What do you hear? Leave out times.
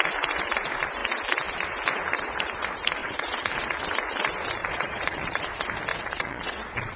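Audience applauding, many hands clapping.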